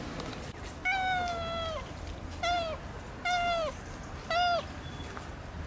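Brown tabby cat meowing four times: one long call that falls in pitch, then three shorter meows about a second apart.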